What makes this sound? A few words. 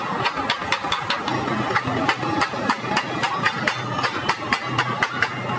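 hammer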